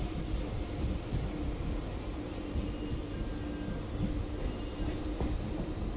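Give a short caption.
Electric suburban train running, heard from on board near an open door: a steady, loud rumble of wheels on the track with a steady mid-pitched whine.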